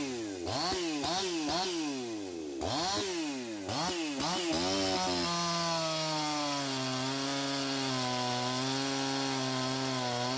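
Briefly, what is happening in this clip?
Freshly ported Echo CS-4910 two-stroke chainsaw revved up and down a dozen or so times.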